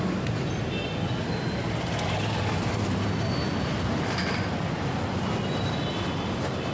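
Motorbike ride along a town street: a steady low engine rumble with wind and road noise, heard from the rider's seat.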